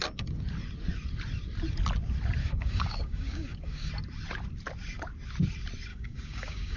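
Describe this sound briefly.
Spinning reel wound in short, even strokes as a cast jig is worked back, over a steady rumble of wind and water around a small boat.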